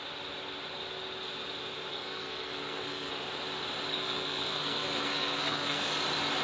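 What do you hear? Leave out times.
Self-propelled diesel track maintenance machine passing at low speed: its engine runs steadily and grows louder as it approaches, with wheel and rail noise.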